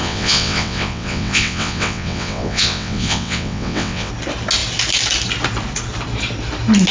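People chewing and smacking their lips while eating, with scattered small clicks and ticks from mouths and chopsticks, over a low steady room hum. A short hummed voice sound comes near the end.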